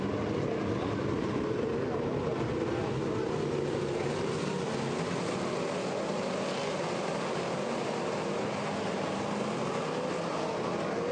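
A pack of winged dirt-track sprint cars racing, their V8 engines running together in a loud, steady drone. Many engine pitches waver up and down as the cars lift and accelerate through the turns.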